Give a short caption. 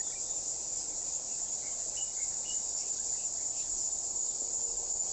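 Steady high-pitched insect chorus, buzzing without a break.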